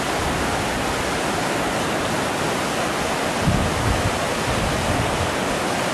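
Floodwater rushing fast over a flooded golf course, a steady, even roar of running water with no letup, with a brief low rumble a little past the middle.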